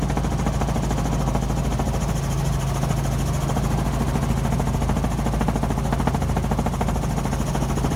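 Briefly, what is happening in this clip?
Helicopter cabin noise in flight: the rotor and engine running steadily, a loud even drone with a constant low hum and a fast fine pulsing throughout.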